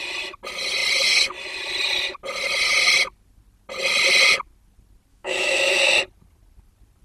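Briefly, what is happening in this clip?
Barn owls hissing.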